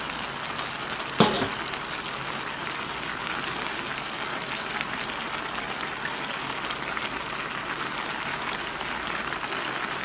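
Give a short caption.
Shrimp masala sauce simmering in a pan under a layer of fresh petchay leaves: a steady sizzling hiss.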